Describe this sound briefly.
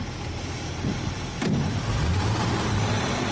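Car doors clicking and slamming shut.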